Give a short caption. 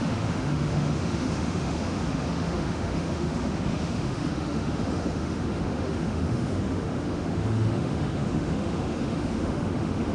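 Steady rushing road and engine noise of a car driving slowly, heard through the open window, with no distinct events.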